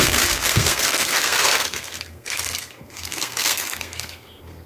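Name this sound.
plastic bag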